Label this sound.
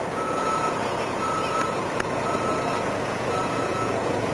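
bus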